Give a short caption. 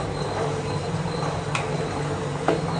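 Steel ladle stirring a milk and jaggery mixture in a stainless steel pot, knocking sharply against the pot four or so times, over a steady low hum.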